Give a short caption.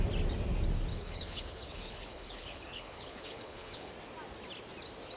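Rural ambience of a steady high-pitched insect drone with many short, quick bird chirps over it, above a low rumble.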